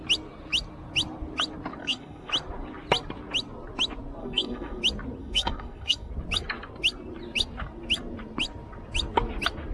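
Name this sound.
bird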